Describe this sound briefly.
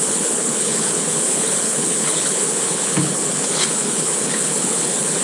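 Honeybees buzzing steadily around an opened hive.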